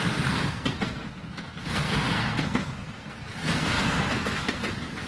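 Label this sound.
freight train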